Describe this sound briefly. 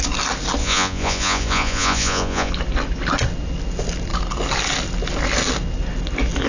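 Close-miked crunching and chewing of deep-fried, crumb-coated sticks.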